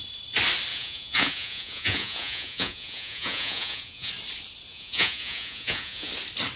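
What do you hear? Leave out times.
Metal hoe chopping and scraping into dry, littered ground: a steady run of knocks and scrapes, a few strikes louder than the rest.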